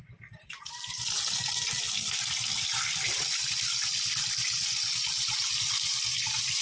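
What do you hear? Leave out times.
Tap water pouring into a metal pot of cut beef feet, rinsing the meat with a steady splashing rush.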